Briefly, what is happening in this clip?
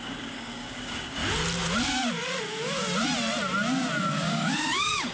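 FPV racing quadcopter's brushless motors humming steadily at idle.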